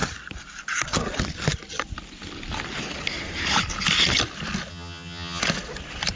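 Irregular rustling and crackling of leaves and twigs as brush is pushed through or handled, growing louder around the middle and again near the end.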